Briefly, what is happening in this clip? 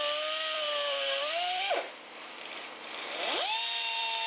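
Die grinder with a cutoff wheel cutting through braided AN hose of rubber, steel and cloth braid, its high whine sagging in pitch as the wheel bites.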